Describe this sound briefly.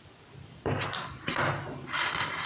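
Metal loaf tin being lifted out of a large aluminium pot where it baked on a bed of salt: a string of knocks and scrapes of metal against metal.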